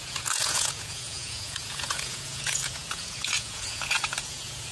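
Plastic Plarail toy train track pieces clattering and clicking as they are handled and laid down. A louder clatter comes about half a second in, followed by scattered sharp clicks.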